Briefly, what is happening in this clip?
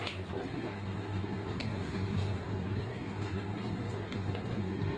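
Chicken balls deep-frying in hot oil: a steady sizzle with scattered crackles.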